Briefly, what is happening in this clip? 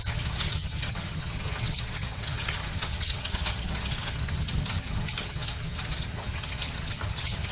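Chopped onions, green chillies, ginger and garlic sizzling as they sauté in a metal kadai over a gas flame.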